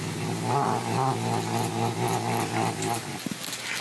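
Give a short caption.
Domestic cat growling low and long while guarding a toy.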